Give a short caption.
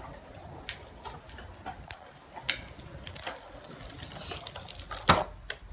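Child's tricycle rolling on concrete, its wheels and frame giving scattered light clicks and rattling taps.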